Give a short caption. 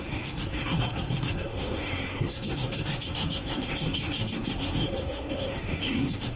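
Felt-tip marker scribbling on paper as a window is coloured in.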